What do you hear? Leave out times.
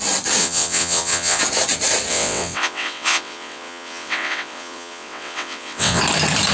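Workshop sounds in quick cuts.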